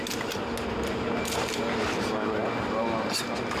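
A steady low mechanical hum from running machinery, with many scattered sharp clicks and faint murmured voices over it.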